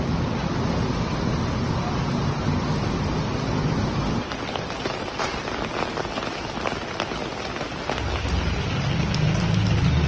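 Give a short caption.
Steady rain falling and pattering on wet pavement, with scattered drip ticks.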